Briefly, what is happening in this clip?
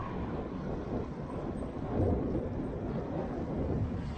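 Wind rushing over the microphone of a camera on a moving bicycle, with road traffic passing alongside.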